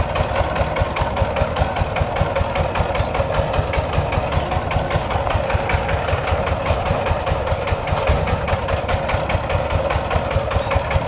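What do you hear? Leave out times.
Two-wheel power tiller's single-cylinder diesel engine running steadily with an even, rapid beat as it pulls a loaded trolley along a dirt track.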